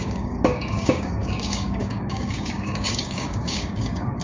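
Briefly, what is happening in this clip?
Stainless-steel bowl clinking and scraping against the rim of a steel pot as chopped potato, onion and green chili are tipped and shaken into gram flour. A few light metallic clinks with brief ringing.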